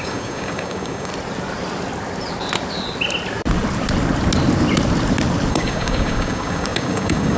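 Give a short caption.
Meat cleaver chopping raw lamb ribs on a wooden stump block: sharp chops through meat and bone into the wood.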